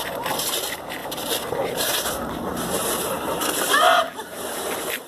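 Commercial tumble dryer running with a person inside the drum: a steady rushing hum with scattered knocks as the drum turns. A short vocal cry comes about four seconds in.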